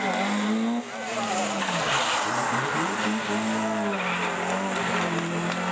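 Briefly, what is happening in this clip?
Rally car engines revving hard as the cars pass, pitch rising and falling repeatedly with gear changes and lifts off the throttle.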